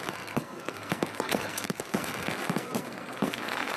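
Fireworks going off close by: a rapid, irregular string of sharp bangs and crackles, several a second.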